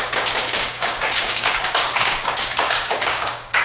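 A group of people clapping their hands in applause, a quick dense patter of claps that stops just before the end.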